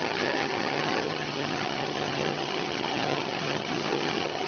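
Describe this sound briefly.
Water jet cutter cutting a quarter-inch 5160 high-carbon spring steel blade.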